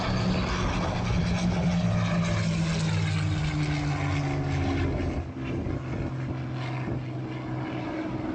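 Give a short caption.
P-51 Mustang's V12 engine and propeller running at climb power as the fighter flies away after takeoff.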